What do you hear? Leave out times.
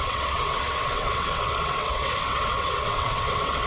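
Steady whirring background noise with a constant high-pitched whine running through it, unchanging throughout.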